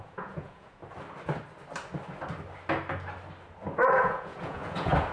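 Dogs playing on a wooden floor: scattered clicks and scuffles of claws, then a loud, high-pitched bark about four seconds in and a weaker second bark about a second later.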